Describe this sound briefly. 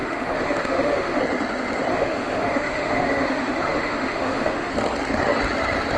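OO gauge model train running along its track, heard from on board: steady wheel-on-rail and motor noise.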